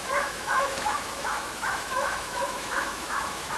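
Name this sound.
dog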